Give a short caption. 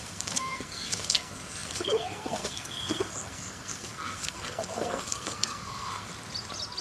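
Brahma chickens clucking softly.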